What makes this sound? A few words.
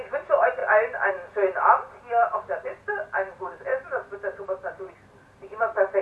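loudspeaker speech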